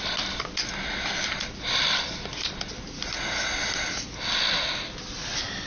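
A sheet of paper being folded and creased by hand: short spells of rustling and crinkling, with a few sharp clicks.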